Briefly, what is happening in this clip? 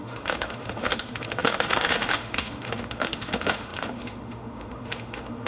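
Paper brownie-mix packet crinkling and crackling as it is handled and shaken, a dense run of sharp irregular clicks with two busier stretches of rustling.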